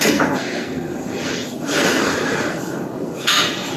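Body movement on a tiled floor: scuffs, rustles and soft knocks as a person steps his feet down off a wooden chair from a plank and drops to his knees, with a sharper noise near the end.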